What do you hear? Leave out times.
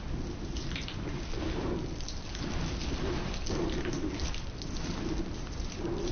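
Oily hands rubbing and sliding together close to the microphone: soft, wet sliding sounds with irregular small clicks.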